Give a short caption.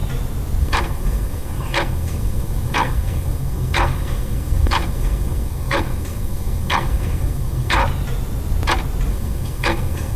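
Wall clock ticking steadily and evenly, over a low steady room hum.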